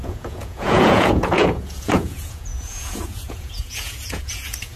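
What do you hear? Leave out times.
A truck bed mat being slid across a pickup's bed floor, scraping in a few short pushes.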